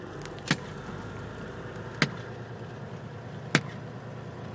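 Windshield wipers sweeping a rain-wet windshield, knocking sharply three times at an even pace of about one stroke every second and a half, over the steady hum of the moving vehicle's cab.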